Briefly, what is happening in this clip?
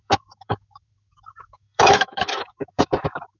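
Plates and bowls knocking and clattering against each other and the sink as they are handled and scrubbed during dishwashing.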